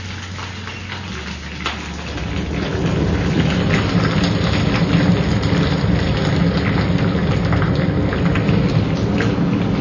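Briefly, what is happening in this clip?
Chopped green chillies hitting hot ghee in a wok.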